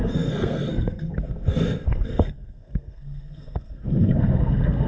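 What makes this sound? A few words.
underwater bubbles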